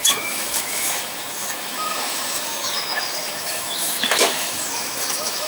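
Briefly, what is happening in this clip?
Aerosol spray can sprayed through its straw nozzle into an engine cylinder bore.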